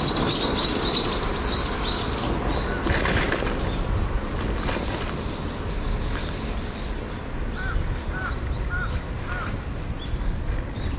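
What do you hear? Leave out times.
Birds chirping in quick runs of high notes.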